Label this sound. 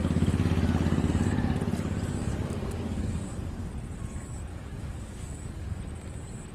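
engine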